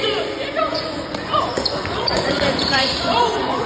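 Basketballs bouncing on a wooden gym floor, several separate thumps, with voices talking in the background.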